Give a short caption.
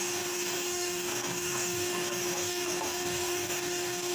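A vacuum cleaner runs steadily with a constant hum and suction hiss while its crevice nozzle draws dust out of the plastic body shell of a vintage Hoover upright. Scattered light clicks and scrapes come from the nozzle and a paintbrush working against the plastic.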